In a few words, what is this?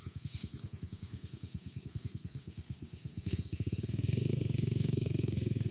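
engine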